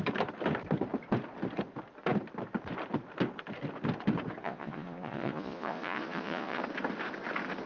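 Fistfight inside a wooden wagon: a fast, dense run of thuds, bangs and crashes as bodies slam into the plank walls and loose things are knocked about, about two or three hits a second.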